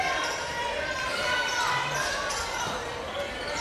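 Live court sound of a basketball game in a gym: a ball being dribbled on the hardwood floor, with faint calls from players and spectators echoing in the hall.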